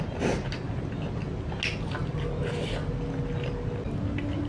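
Close-up eating sounds: soft chewing and mouth noises with a few small clicks, and one sharper click just under two seconds in.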